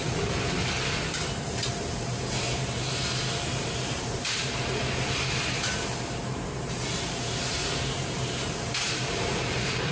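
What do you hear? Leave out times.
HSG TL660S laser tube cutter cutting holes in a large steel pipe: the cut hisses in stretches.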